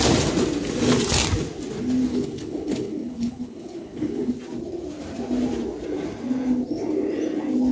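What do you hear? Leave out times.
Caged double-crested pigeons cooing, with short low coos repeating over and over.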